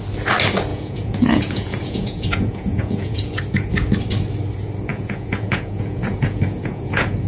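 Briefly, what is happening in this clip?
Soil-like tarantula substrate mixed with damp sphagnum moss being handled and settled into small plastic tubs.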